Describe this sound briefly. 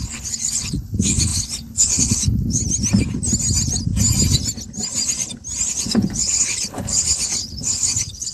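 Common myna nestlings begging for food.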